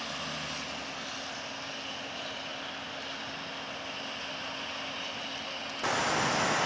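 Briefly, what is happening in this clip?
Heavy diesel trucks running.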